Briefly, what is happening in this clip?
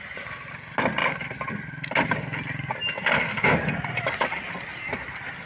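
A wooden door frame being wrenched loose from a brick wall: a run of sharp knocks and cracks with bricks clattering.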